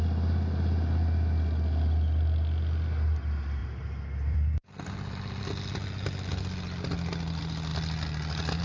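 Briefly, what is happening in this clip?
Armoured military vehicles' engines running loud and steady as they drive on a dirt track, with a deep drone.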